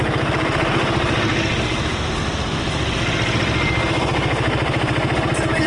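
New Zamco motorcycle's small single-cylinder engine idling with a rapid, even putter, easing off a little in the middle.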